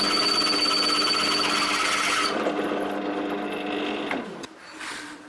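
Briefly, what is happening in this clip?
Drill press motor running while a twist bit cuts through a thin brass plate.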